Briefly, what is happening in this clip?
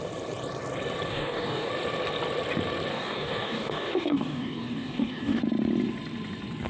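A clay lid clattering onto a clay cooking pot.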